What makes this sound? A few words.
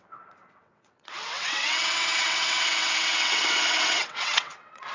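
cordless drill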